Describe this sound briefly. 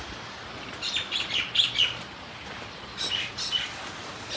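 Small birds chirping in short, quick runs of high notes, several times over, against faint outdoor background noise.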